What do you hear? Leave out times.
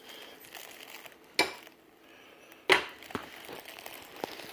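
Soft crinkling and rustling, as of something being handled.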